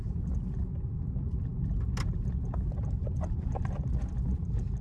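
Car driving, heard from inside the cabin: a steady low rumble of road and engine noise, with a few light clicks.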